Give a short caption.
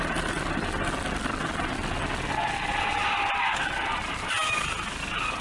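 Dashcam recordings of vehicle engine and road noise inside moving vehicles.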